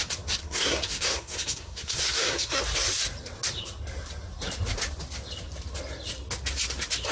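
Short, irregular puffs of breath forced out with the punches of shadowboxing, mixed with shoe scuffs and steps on patio tiles, over a low steady rumble.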